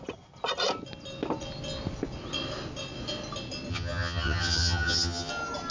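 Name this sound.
rooster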